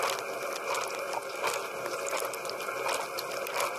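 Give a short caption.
Water jets spraying inside a running dishwasher, splashing against the racks and the camera in a dense hiss with many sharp hits.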